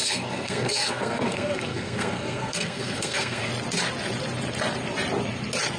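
Metal ladle scraping and knocking against a wide aluminium wok as it stirs thick grated papaya cooking in coconut milk, in about ten irregular strokes.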